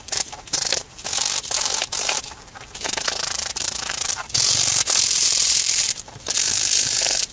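An 800-grit sanding stick rubbed back and forth along the edge of chrome-tanned leather, flattening the dried edge-finish coat. The footage is fast-forwarded, so the sanding comes as quick, uneven runs of rasping strokes with short pauses between them.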